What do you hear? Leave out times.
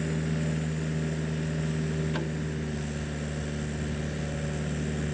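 2003 Kobelco SK45SR-2 mini excavator's diesel engine running steadily under hydraulic load while the upper structure swings and the boom and arm move. Its pitch dips and recovers slightly a few times.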